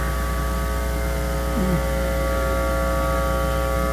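Steady electrical mains hum and buzz from a public-address system: a low drone with a set of steady higher tones over it. It is the noise of a faulty power connection in the PA, and someone is asked to hold the power cable so it stops.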